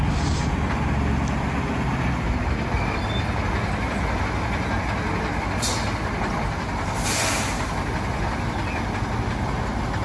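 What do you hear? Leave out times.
KAMAZ truck's diesel engine running as the truck pulls slowly up the ramp onto the weighbridge. Three short air-brake hisses cut through it.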